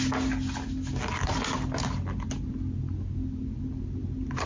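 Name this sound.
book pages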